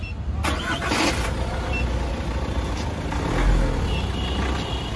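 Steady low rumble of traffic, with a sharp click about a second in, a short rustle just after it, and a dull thump in the middle.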